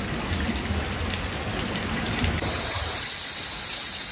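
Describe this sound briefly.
Steady outdoor ambient noise with a thin, high steady tone.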